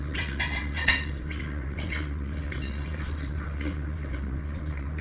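Light, irregular clicks and clinks of cutlery against a plate while eating, over a steady low hum.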